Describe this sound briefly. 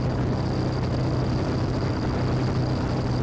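BMW R1150GS Adventure's boxer-twin engine running at a steady road speed, with wind and road noise.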